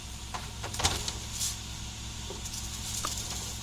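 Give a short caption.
Caterpillar-powered Mack MR garbage truck idling steadily.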